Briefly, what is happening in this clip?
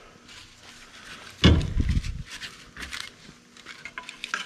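Stock exhaust manifold being handled and fitted against an LS engine block: scattered metal clinks and knocks.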